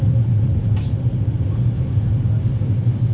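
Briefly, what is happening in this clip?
Running noise of a moving EuroCity passenger train heard on board: a steady low rumble from the wheels on the rails, with a couple of faint clicks.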